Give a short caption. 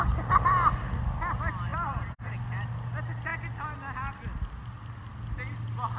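Distant voices of people calling across an outdoor game over a steady low hum.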